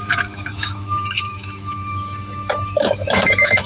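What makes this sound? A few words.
car keys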